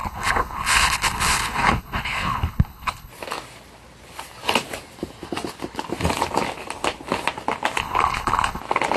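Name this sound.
envelope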